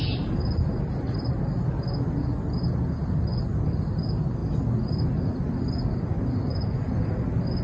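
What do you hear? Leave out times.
Evening outdoor ambience.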